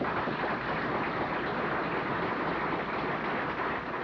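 Crowd applauding steadily; the clapping starts abruptly and fades out near the end.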